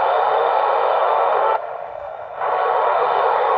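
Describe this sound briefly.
Loud, steady hiss of radio receiver static from the Icom ID-4100A transceiver's speaker, tuned to the satellite downlink.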